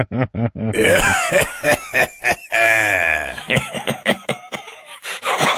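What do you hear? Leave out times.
People laughing hard in rapid, repeated bursts of voiced pulses.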